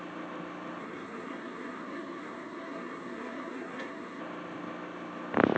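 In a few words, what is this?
hum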